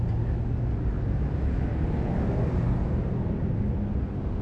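Steady road traffic at a busy city intersection: vehicles running through in a continuous low hum, with no single event standing out.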